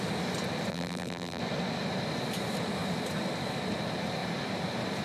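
Cabin noise of an Embraer 190 airliner moving on the ground, its General Electric CF34 turbofans running at low power: a steady low rumble with a thin, high, steady whine over it.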